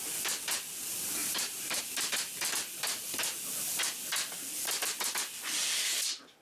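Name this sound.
nail gun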